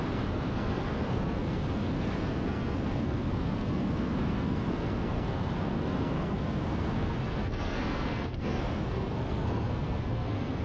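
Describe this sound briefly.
Heavy, steady wind rush on an action camera's microphone at highway speed, with a sport motorcycle's engine running underneath it.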